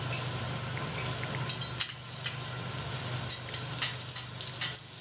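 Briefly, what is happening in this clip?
Food frying on a teppanyaki iron griddle: a steady sizzling hiss over a steady low hum, with scattered sharp clicks throughout.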